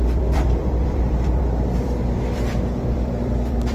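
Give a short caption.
Steady low hum of a yacht's onboard machinery, with a few faint clicks.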